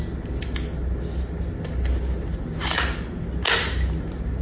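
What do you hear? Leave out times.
A CO2 less-lethal marker being loaded and readied. A sharp pop with a short hiss trailing off comes first.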